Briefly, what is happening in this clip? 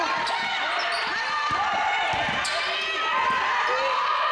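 Basketball game sounds in a gym: a ball bouncing, short sneaker squeaks and the shouting voices of players and spectators.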